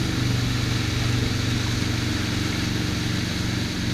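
Motorboat engine running steadily under way at surfing speed, a constant drone under the rushing wash of the boat's wake.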